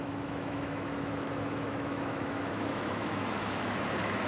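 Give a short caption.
Diesel engines of road-paving machinery running steadily at a low hum.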